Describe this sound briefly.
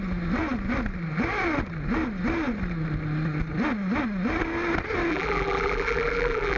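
Two-stroke nitro engine of a Kyosho Inferno Neo 1/8-scale buggy, picked up by a camera on the car, revving up and down as the throttle is worked through corners.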